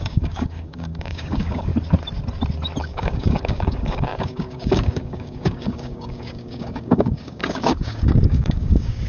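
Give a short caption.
Irregular knocks and clunks from a wooden Mirror dinghy's hull and fittings as gear is handled aboard.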